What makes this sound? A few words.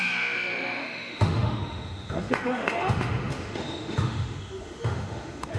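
scoreboard buzzer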